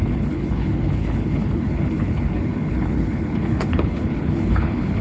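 Cabin noise inside a Boeing 737 taxiing just after landing: a steady low rumble from the turbofan engines and the wheels rolling on the taxiway.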